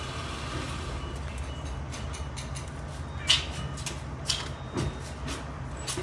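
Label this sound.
magpie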